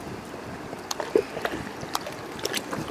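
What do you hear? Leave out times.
Seawater lapping and splashing close by, with many small irregular slaps.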